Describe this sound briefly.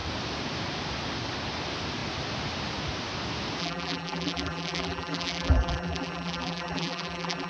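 Waterfall rushing steadily.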